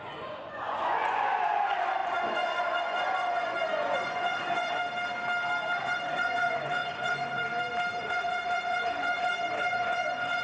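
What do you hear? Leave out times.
An air horn sounds one long, steady blast over shouting and cheering voices as a goal is celebrated.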